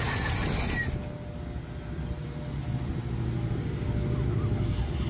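1966 Oldsmobile Toronado's 425 V8 running with the hood open, a steady low engine note that drops in level a little over half a second in and then carries on more quietly.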